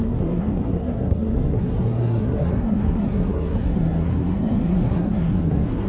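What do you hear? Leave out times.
Outboard motor on an aluminum jon boat running at full throttle, a loud, steady engine note.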